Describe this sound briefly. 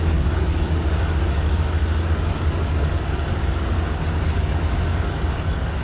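Steady low engine rumble and road noise of a bus cruising on a highway, heard from inside the bus. A faint whine creeps slowly up in pitch in the later part.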